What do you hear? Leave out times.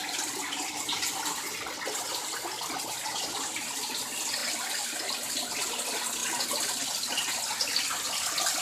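Custom-built rock waterfall pouring into a pond: a steady rush and splash of falling water.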